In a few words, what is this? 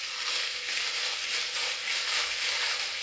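charms in bowl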